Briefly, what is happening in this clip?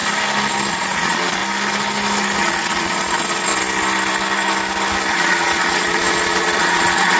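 Cordless drill with a socket running on a rusted bolt in the flange of an 1800s cast iron coffin, backing it out to free the lid.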